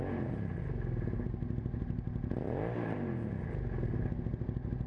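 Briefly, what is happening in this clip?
2001 Suzuki SV650S 90-degree V-twin with a Laser Duo-Tech titanium slip-on exhaust, standing still.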